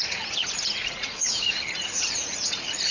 Kirchmöser Ost - starlings, woodpecker, ambience
Kirchmöser, garden ambience /w starlings, woodpecker and others
(Sony PCM D50)